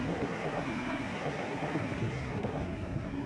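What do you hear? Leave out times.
Commuter electric multiple-unit train running past on the tracks below.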